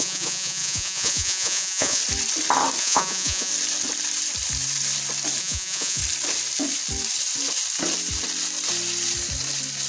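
Chicken pieces sizzling in hot oil and spice paste in a frying pan while a spatula stirs them, with a steady hiss and scattered scrapes and knocks of the spatula against the pan.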